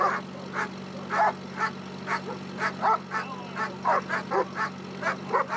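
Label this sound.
dog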